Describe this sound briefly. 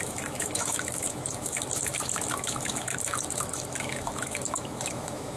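Water trickling and dripping from a plastic bottle into flooded, soil-filled seedling pots, with many small drips throughout.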